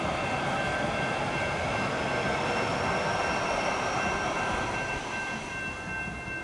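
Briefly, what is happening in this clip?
Railroad crossing warning bells ringing steadily while a train passes through the crossing.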